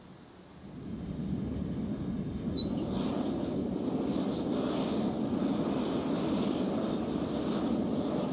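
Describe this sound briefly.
Furnace burner running with a steady rushing roar as lava rock melts in the crucible.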